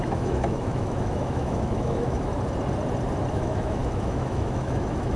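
Steady low rumble of a fishing boat's motor running at low speed, unchanging throughout.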